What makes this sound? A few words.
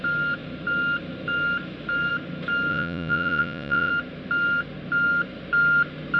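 backup alarm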